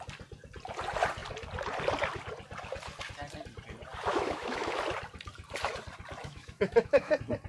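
Water splashing and rushing in several swells over a small engine running steadily.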